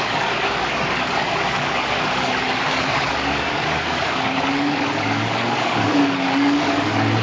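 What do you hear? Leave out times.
Audi R8 V10 Plus on a chassis dynamometer: a steady, loud rushing noise of the running dyno setup.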